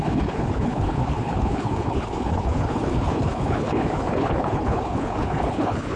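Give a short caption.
Wind rushing over the microphone of a Yamaha Crypton S scooter riding at road speed, with the scooter's engine running underneath.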